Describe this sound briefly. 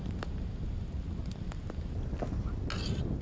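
Wood campfire crackling: scattered sharp pops over a low steady rumble of flame.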